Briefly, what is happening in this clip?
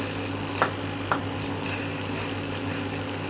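Two micro hobby servos whirring in short and longer stretches as they turn, with sharp clicks of tactile pushbuttons being pressed, over a steady low hum.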